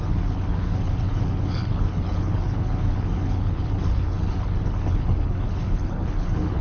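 Steady low drone of engine and road noise heard inside a car's cabin while it drives at highway speed.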